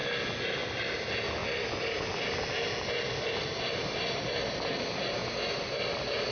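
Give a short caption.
Three-rail O-gauge model trains running.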